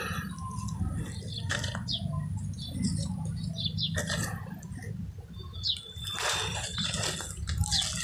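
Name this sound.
soil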